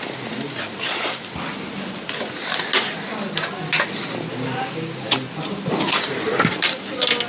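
Small scissors snipping through a sheet of Shrinky Dink shrink plastic, a series of sharp, irregular snips that come faster near the end.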